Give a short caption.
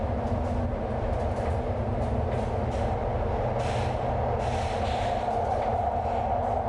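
Metro train running at speed through a tunnel, heard from inside the car: a steady rumble of wheels on the rails under a constant drone.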